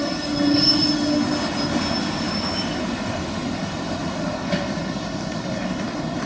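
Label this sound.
train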